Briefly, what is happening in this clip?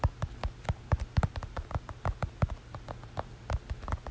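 Fingertips typing on a smartphone touchscreen.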